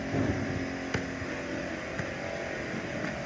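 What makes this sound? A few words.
engine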